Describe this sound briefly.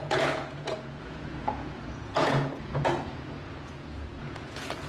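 Stiff moulded plastic packaging being handled: an irregular run of sharp clicks and crackles as a kitchen knife is taken out of its plastic case. A steady low hum runs underneath.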